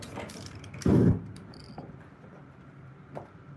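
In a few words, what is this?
spray painting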